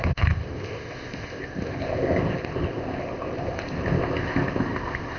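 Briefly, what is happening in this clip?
Scuba breathing heard underwater.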